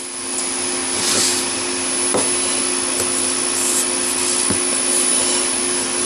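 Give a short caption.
Aluminium arbor parts being handled and set down on a workbench: a few sharp metallic knocks and clicks.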